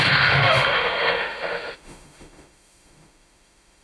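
A loud burst of rushing noise that lasts about two seconds and cuts off abruptly, leaving a faint tail.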